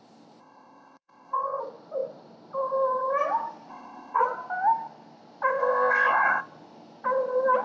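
Domestic cat yowling with a toy held in its mouth: a series of about five drawn-out calls, several rising in pitch at the end. It is the call a cat makes while carrying a 'gift' to its owner.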